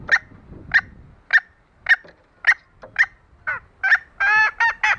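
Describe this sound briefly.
Junglefowl hen lure call.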